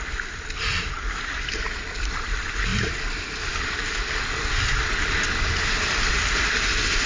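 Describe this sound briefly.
Rushing whitewater of a river rapid, growing louder as the kayak closes in on it, with a few splashes of the kayak paddle.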